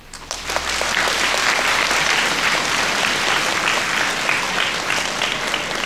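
Audience applause: a large crowd's clapping breaks out a little under half a second in and keeps going densely, easing slightly near the end.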